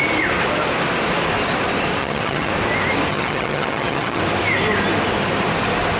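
Outdoor ambience: a steady rushing background noise with a few short bird chirps scattered through it.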